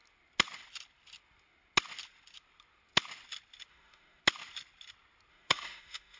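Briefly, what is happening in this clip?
Firearm shooting.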